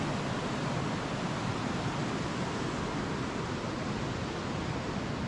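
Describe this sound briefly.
Waterfall water rushing and splashing in a steady, unbroken wash of noise.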